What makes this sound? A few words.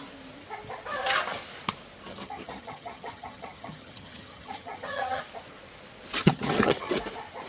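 chicken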